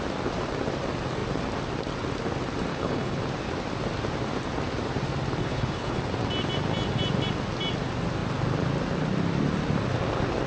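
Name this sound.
rain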